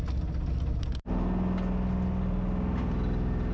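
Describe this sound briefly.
Fishing boat's engine running steadily and loud.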